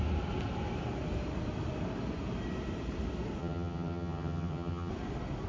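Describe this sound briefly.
Hanshin 1000 series train pulling out, its Mitsubishi two-level IGBT VVVF inverter whining over heavy wheel and motor rumble.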